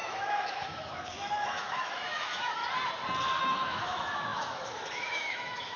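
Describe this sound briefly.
Game sounds in a gym during a basketball game: a basketball bouncing on the hardwood floor, with players and spectators shouting.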